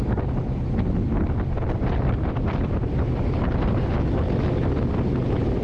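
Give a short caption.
Wind rushing and buffeting over the microphone of a camera held at a moving train's window, over the steady rumble of the train running along the track.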